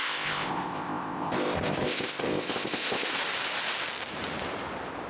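Consumer fireworks going off: a rising hiss, then a cluster of sharp bangs about one and a half seconds in, followed by crackling that thins out and fades.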